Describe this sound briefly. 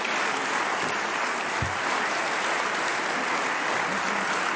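A chamber full of senators applauding, a steady, sustained round of clapping that holds at an even level throughout.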